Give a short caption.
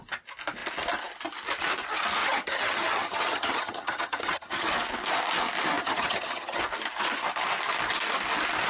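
Inflated latex modelling balloons rubbing and squeaking against each other in the hands, a steady crackle of small squeaks, as a yellow banana bunch is twisted and pressed into a balloon palm tree.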